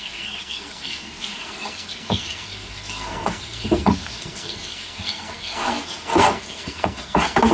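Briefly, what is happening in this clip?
Corrugated roofing sheets being handled and laid on a bamboo roof frame: scattered knocks and scrapes.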